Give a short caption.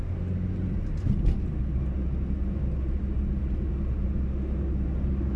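A car being driven, heard from inside the cabin: a steady low engine drone and road rumble.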